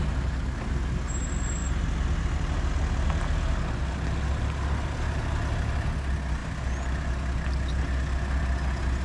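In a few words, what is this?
vehicle engine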